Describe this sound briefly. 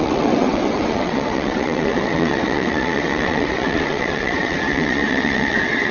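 Underground railway station noise.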